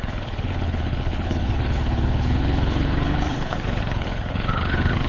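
Single-cylinder four-stroke trail bike engine running steadily as the bike is ridden along.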